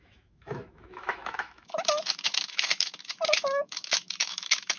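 Plastic makeup compacts clicking and clattering against a clear acrylic organizer as they are handled, a rapid run of sharp clicks from about one and a half seconds in, with a few short squeaks among them.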